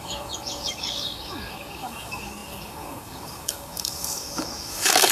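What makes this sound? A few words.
bird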